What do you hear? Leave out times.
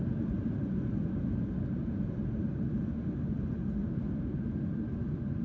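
Cabin noise of a Boeing 737-800 during its landing roll: a loud, steady, low rumble of the CFM56 engines and the wheels on the runway.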